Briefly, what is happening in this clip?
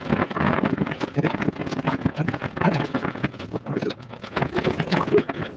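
Irregular knocking, scraping and rustling of someone clambering about on a jon boat's slatted deck, hands and body bumping and sliding on it.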